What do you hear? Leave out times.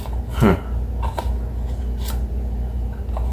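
Small clicks and scrapes of a hair-clay jar being handled and its lid twisted, over a steady low hum.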